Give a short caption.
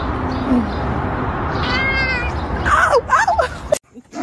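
A cat meowing: two short high meows.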